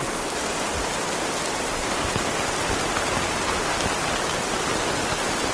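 Heavy rain falling steadily on a tent, heard from inside, with one sharp tap about two seconds in.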